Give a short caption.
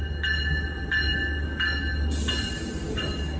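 Long Island Rail Road diesel push-pull train with bilevel cars pulling into a station.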